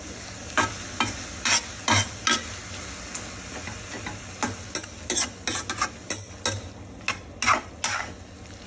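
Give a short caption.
Slotted metal spoon stirring shredded beef and chopped vegetables in a metal skillet, clinking and scraping against the pan at irregular intervals over a steady low sizzle.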